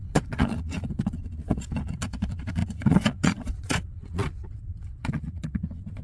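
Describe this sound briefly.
Irregular metallic clicks and clinks of screws, card brackets and hand tools being handled and set down as computer expansion cards are stripped for scrap, over a low steady hum.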